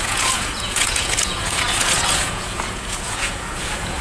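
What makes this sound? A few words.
plastic sheet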